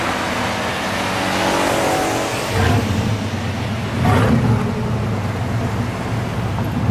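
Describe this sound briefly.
1995 Chevy Van's V8 engine and exhaust as the van drives along the street, the engine note swelling several times as it accelerates.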